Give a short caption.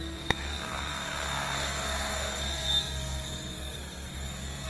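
Mikado Logo 600 electric RC helicopter in flight: a steady motor and rotor whine with blade swish, rising and falling in pitch several times as it passes back and forth.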